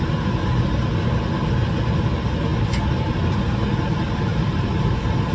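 Biosafety cabinet's blower and downflow air running with a steady, storm-like rushing noise, with a faint click about halfway through. The sound cuts off suddenly near the end.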